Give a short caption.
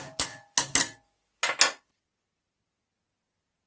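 Rapid light taps on a steel can-opener handle clamped in a bench vise, in two quick runs of strikes with a faint metallic ring.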